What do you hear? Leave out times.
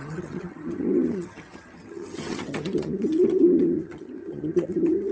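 Domestic pigeons cooing in a loft nest box.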